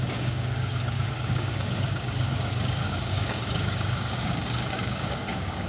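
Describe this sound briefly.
John Deere 5045 D tractor's three-cylinder diesel engine running steadily as it moves a loaded trolley.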